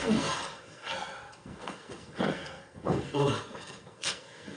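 A wrestler's short groans and heavy breaths, several falling in pitch, with one sharp click or slap about four seconds in.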